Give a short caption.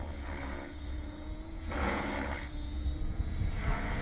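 FBL700E radio-controlled helicopter flying overhead, its rotor and motor sound rising and falling in pitch and loudness as it manoeuvres.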